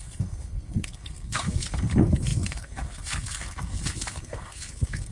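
Wind buffeting the microphone as an uneven low rumble, with irregular crackling rustles of dry grass underfoot.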